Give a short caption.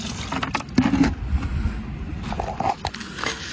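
Water pouring and splashing as a bird water vessel is rinsed out and filled, with a few knocks from handling the vessel.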